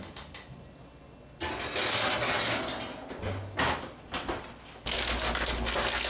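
A glass casserole dish slid onto a metal oven rack with a scraping rattle, then an oven door shut with one sharp clunk. About five seconds in, a steady low hum with rustling over it starts suddenly.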